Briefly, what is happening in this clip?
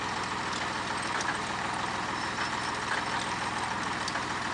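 Engine powering a belt-driven, tractor-mounted drilling rig, running steadily.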